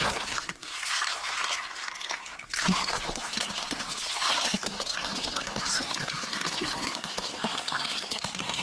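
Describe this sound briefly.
Running water trickling and pouring steadily.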